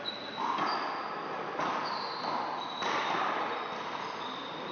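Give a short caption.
Echoing ambience of a large indoor handball hall: background voices, with a few sharp ball smacks against a wall or floor.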